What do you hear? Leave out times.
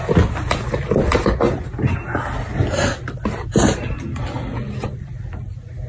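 Irregular knocks, taps and short rustles of objects being handled on the surface where the phone lies.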